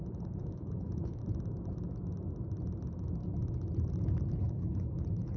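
Car driving on a city street heard from inside the cabin: steady road and engine noise, growing a little louder near the end.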